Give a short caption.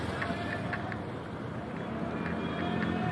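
City street ambience: motorbike and other traffic engines running, with people talking in the background.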